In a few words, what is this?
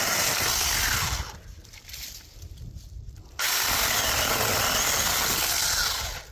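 chainsaw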